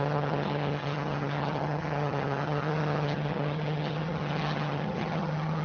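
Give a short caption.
Kawasaki SX-R 1500 stand-up jet ski's four-cylinder four-stroke engine running under way at a steady cruise, over the rush of water and wind.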